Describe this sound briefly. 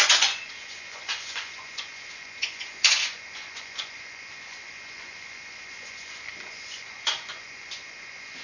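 Scattered light clicks, knocks and scrapes of drawing tools and paper being handled during pattern drafting.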